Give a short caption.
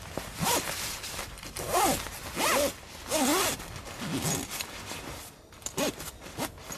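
Objects being handled at close range.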